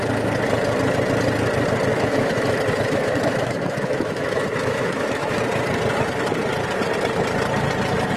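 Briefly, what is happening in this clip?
McCormick-Deering W-30 tractor's four-cylinder engine idling steadily.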